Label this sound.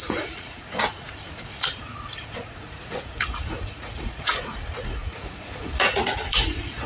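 clicks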